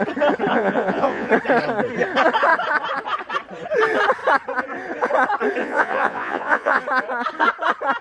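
Several men laughing and chattering at once, overlapping voices and giggles with no pause.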